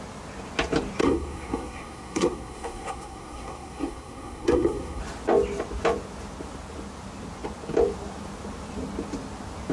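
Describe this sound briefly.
Irregular light clicks and knocks of air fryer parts being handled and fitted during reassembly, about eight over the stretch.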